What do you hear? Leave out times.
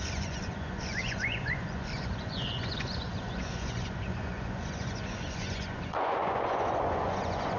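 Small birds chirping in the background, broken by three bouts of sudden loud noise.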